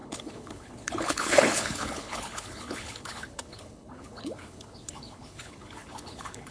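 Water lapping and trickling against a stone edge, with scattered small clicks and a brief louder rush of noise about one and a half seconds in.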